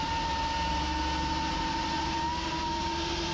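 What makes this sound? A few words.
turbocharged engine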